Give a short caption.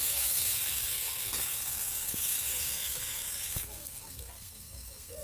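Brinjal pieces sizzling in hot oil in an iron kadai.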